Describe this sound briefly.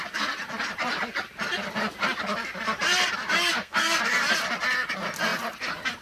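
A flock of domestic ducks quacking continuously, many overlapping calls at once, as they crowd around begging for and eating food.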